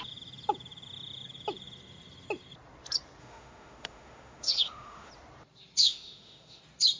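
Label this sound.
songbirds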